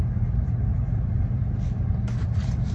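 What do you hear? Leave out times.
A steady low hum, with faint scratchy strokes of a Crayola felt-tip marker colouring in a paper chart.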